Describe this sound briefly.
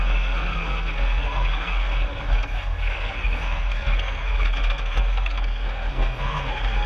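Single-seat Class 10 off-road race buggy's engine heard from on board, its pitch rising and falling as the driver works the throttle over the dunes, over a constant noisy rumble.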